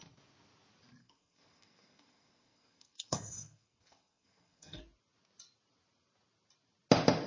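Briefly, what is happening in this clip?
Clinks and knocks of kitchen cookware and glass being handled.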